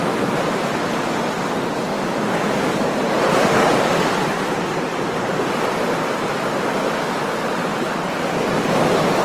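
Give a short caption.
Sea waves crashing into a sea cave.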